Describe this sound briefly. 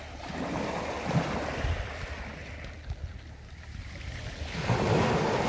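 Small sea waves washing up a pebble beach and draining back through the stones, in three swells that rise and fade.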